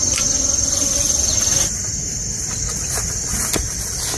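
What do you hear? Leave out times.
Insects trilling faintly in one steady high-pitched note, in long stretches broken by short pauses.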